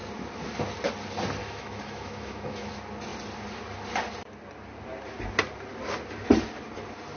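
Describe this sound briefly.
Plastic snap clips of an Asus TUF Gaming FX570UD laptop's keyboard top case clicking loose as the case is pried up off the base, about half a dozen sharp snaps.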